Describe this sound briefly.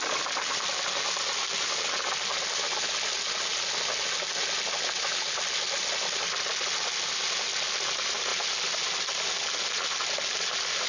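A steady jet of water splashing into a shallow plastic kiddie pool, giving an even hiss, with a raccoon splashing and paddling in the water.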